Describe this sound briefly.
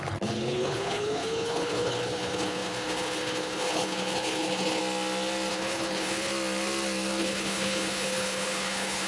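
Stock 4x4 pickup truck engine at full throttle pulling a weight-transfer sled.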